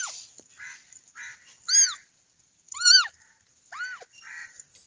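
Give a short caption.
Newborn kittens mewing over and over in short, high-pitched cries while being washed in water.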